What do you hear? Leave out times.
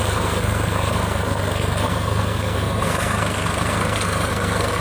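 Sonalika DI-50 tractor's diesel engine running steadily under load while it pulls a cultivator through flooded paddy mud on steel cage wheels, with water and mud churning around the wheels.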